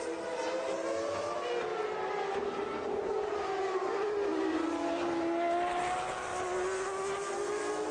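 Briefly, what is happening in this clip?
Several 1992 Formula One car engines heard at once around the circuit, their high-pitched notes rising and falling continuously as the cars brake and accelerate.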